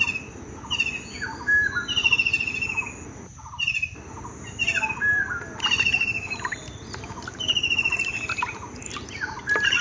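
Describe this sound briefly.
Birds singing.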